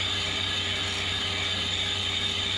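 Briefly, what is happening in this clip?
Colchester lathe turning slowly while a boring tool cuts into a cast-iron brake disc, with a low hum under a steady high-pitched squeal.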